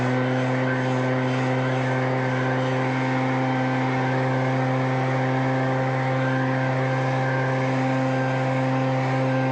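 Echo PB-9010 backpack leaf blower's 79.9 cc two-stroke engine and fan running at a steady high speed, blasting air out of the tube.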